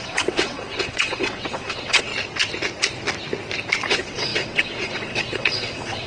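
A string of short, sharp clicks at irregular spacing, roughly two a second.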